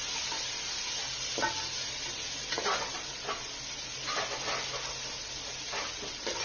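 Sliced tomatoes, onions and herbs sizzling in hot oil in a pot while a slotted wooden spatula stirs them, scraping across the pan in a run of short strokes.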